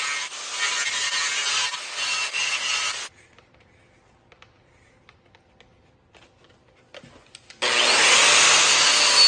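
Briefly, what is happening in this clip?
Angle grinder with an abrasive disc grinding out an old, incompletely penetrated weld seam on an aluminum tank, running steadily against the metal.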